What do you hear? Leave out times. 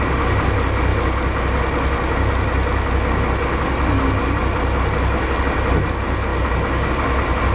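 Crabbing boat's engine running steadily at idle, a deep, even drone while the boat creeps along the trotline.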